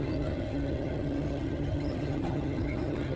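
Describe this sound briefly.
Freight train of autorack cars rolling past, loud.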